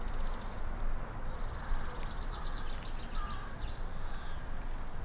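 A songbird sings a quick run of repeated high notes about one and a half seconds in, over a steady low rumble.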